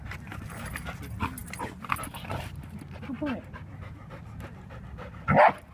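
Dogs playing, with panting and scuffling, a few brief pitched whines, and one loud short sound about five seconds in.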